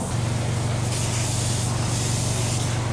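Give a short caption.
Water jet from a fire hose spraying onto burnt caravan wreckage, hissing and swelling in several surges. A steady low engine hum runs underneath.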